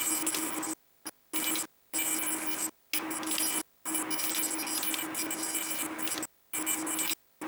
Sound effects > Other
DV audio artifacts
Artifact/error sounds of a damaged part of a DV video cassette. Played back using the Sony HDV FX-1. Audio capture done via Blackmagic Design Decklink Studio 4K
artifact, DV, glitch, noise, tape